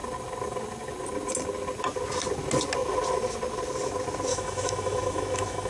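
A few small sharp clicks, the loudest a single tick about two seconds in, as steel gem tweezers grip and set down a faceted opal on a gem box, over a faint steady hum.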